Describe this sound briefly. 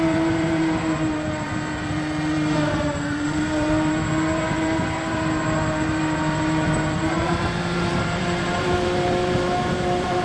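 Electric motor and propeller of a HobbyKing Bix3 RC plane, heard from a camera on the plane in flight.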